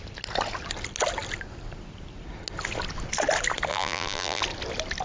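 Hooked trout splashing and thrashing at the water's surface as it is brought to hand, in irregular splashes with a busier flurry about three seconds in.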